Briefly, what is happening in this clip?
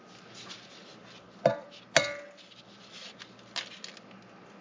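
Raw chicken pieces being mixed by hand in a stainless steel bowl.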